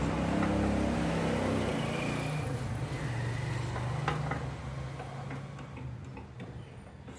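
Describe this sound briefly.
Sharp metal clicks and taps as a piston is seated and clamped in a lathe chuck and a dial indicator is set against it. Under them runs a steady low hum.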